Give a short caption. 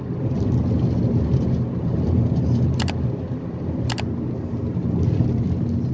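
Cabin noise of a car driving: a steady low rumble of engine and tyres on the road.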